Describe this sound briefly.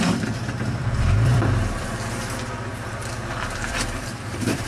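Toyota Landcruiser's engine running with a steady low rumble as the truck crawls down stepped rock ledges.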